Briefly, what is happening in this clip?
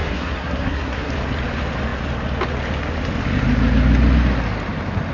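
Engine of a Brabus-tuned Mercedes-Benz G-Class idling with a steady low hum.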